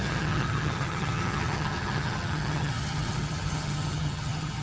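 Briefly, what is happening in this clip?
Diesel multiple-unit railcar train running on its engines as it passes and pulls away.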